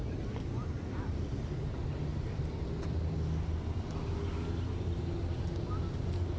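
Steady low rumble of motor traffic with a vehicle engine running, a little stronger in the middle.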